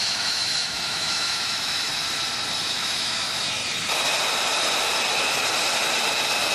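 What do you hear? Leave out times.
F-35A Lightning II's single F135 turbofan running at low taxi power: a steady jet rush with a high turbine whine that slowly falls in pitch.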